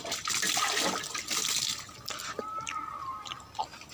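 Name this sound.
water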